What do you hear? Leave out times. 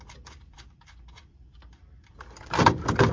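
Light scattered clicks.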